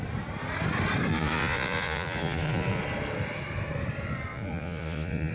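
Radio-controlled model airplane flying a low pass, its motor and propeller growing louder about half a second in and then fading as it moves away, the pitch bending downward.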